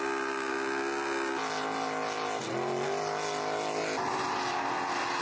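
Mega truck engines running hard in mud, with the engine note changing abruptly twice, as one clip cuts to the next. About two and a half seconds in, one engine's pitch drops and then climbs again as it revs.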